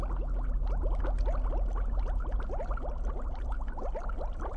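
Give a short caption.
Continuous bubbling liquid, many small bubbles popping in quick succession, over a steady low hum.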